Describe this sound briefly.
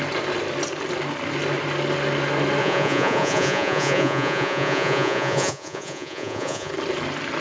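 Electric stick blender running in a plastic bucket of lye soap batter, a steady motor hum under a wet churning noise as it emulsifies the mix.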